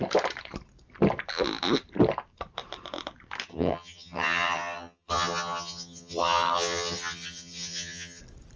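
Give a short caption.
A few faint clicks.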